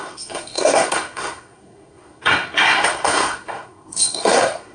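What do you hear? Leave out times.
Small balls dropped into and moved between small glass jars on a tabletop: a long run of sharp glass clinks and knocks, well over a dozen, each with a short high ring.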